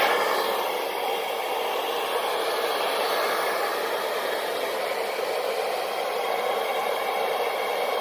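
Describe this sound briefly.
Handheld hair dryer running steadily, its air stream blowing wet acrylic paint across a canvas in a Dutch pour.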